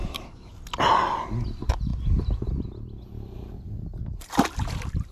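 Handling noises from unhooking a caught pike with pliers: rustles, clicks and knocks over a low rumble on the microphone, with a sharp knock near the end.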